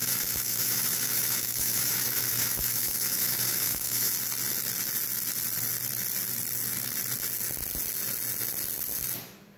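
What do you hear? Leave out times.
MIG (GMAW) welding arc on steel square tubing, run with 0.035 ER70S-6 wire.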